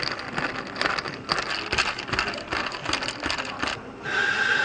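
A long metal bar spoon stirs ice in a tall glass, with quick irregular clinks and rattling of ice against the glass. About four seconds in, the stirring stops and Chilsung Cider, a lemon-lime soda, pours from cans over ice as a steady fizzing pour with a held ringing tone.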